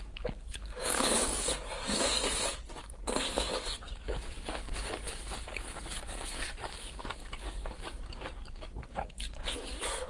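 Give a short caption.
Close-miked eating of fried skewers: wet, crackly chewing throughout.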